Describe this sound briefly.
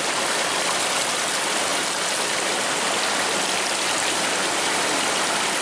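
Steady rush of water pouring from a pipe and splashing into a pool.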